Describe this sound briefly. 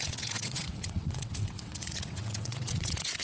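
Thin plastic bag crinkling in the hand as Epsom salt crystals are tipped out of it into a glass bowl, with many small irregular crackles.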